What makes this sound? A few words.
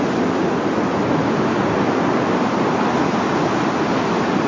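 ocean waves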